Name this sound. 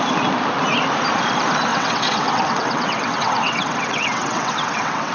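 bird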